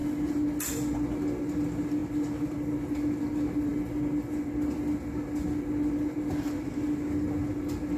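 Steady mechanical hum holding one constant tone, with a single sharp click about half a second in.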